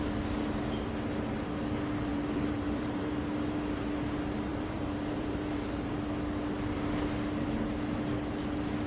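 Steady drone of a small tanker's engine and machinery while under way, with one constant hum note in it.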